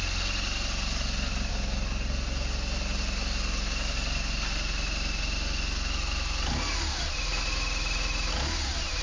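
BMW R1200GS air/oil-cooled boxer twin idling steadily, at a tickover the owner thinks may be a bit high. The revs are blipped briefly three times in the second half.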